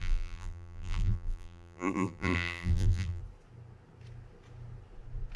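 Small clicks, taps and light scrapes of metal reel parts and hand tools as the handle side of a Shimano TLD 25 lever-drag reel is taken apart. The clicks are scattered, with the loudest cluster about one and a half seconds in.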